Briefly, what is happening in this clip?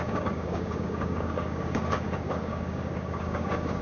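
Miniature ride-on train running steadily along its track: a constant engine drone with scattered clicks and clacks from the wheels and cars.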